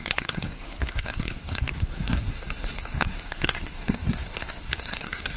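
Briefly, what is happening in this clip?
Hail mixed with rain pelting a wooden deck and the yard: a dense, irregular patter of small sharp hits over a steady rush. The biggest stones are about nickel-sized.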